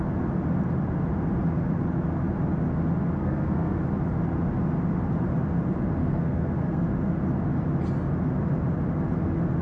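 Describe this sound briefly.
Steady cabin noise of a Boeing 737-800 in flight: the drone of its CFM56-7B jet engines blended with the rush of air past the fuselage.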